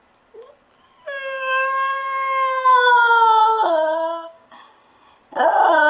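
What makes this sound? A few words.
dog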